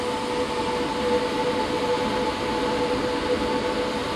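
Steady machine drone of a running water-mist midair display screen, a constant whirring haze with two unchanging hum tones, one low and one higher.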